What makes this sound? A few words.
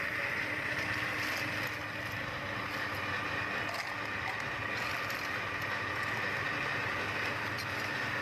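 blender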